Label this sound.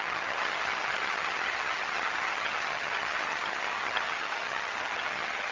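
audience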